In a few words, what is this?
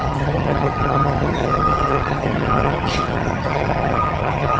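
crane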